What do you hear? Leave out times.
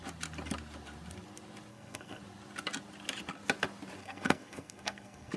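Light, irregular clicks and taps of small hard objects being handled, over a faint low hum.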